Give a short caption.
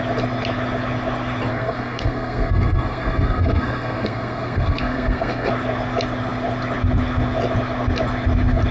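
Room tone: a steady low hum with scattered faint clicks and irregular low bumps.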